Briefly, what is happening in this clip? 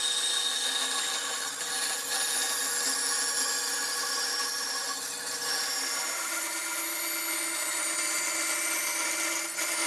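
Bandsaw ripping a wooden board lengthwise, the blade cutting steadily through the wood over the running motor.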